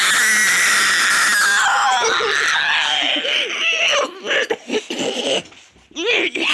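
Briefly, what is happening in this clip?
A person screaming.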